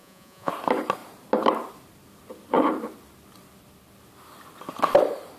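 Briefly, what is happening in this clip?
Handling noise from a plastic phone wall charger being turned over in the hand.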